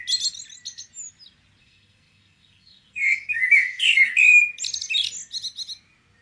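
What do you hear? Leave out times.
Male common blackbird singing.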